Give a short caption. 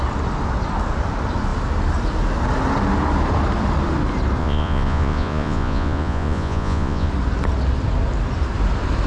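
Busy city street ambience: road traffic passing in a steady low rumble.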